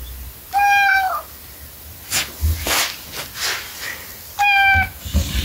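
Scottish Fold cat meowing twice from inside a cupboard: a short call about half a second in that dips slightly at the end, and a shorter one about four and a half seconds in. Light knocks and rustles come between and after the calls.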